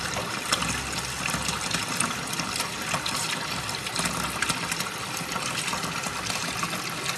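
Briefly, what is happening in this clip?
Kitchen faucet running a thin, steady stream of water onto a stainless-steel sink around the drain, a continuous splashing trickle with occasional small ticks.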